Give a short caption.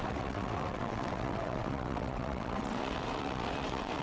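KTM 450 EXC-R dirt bike's single-cylinder four-stroke engine under way, revving up and down through the gears.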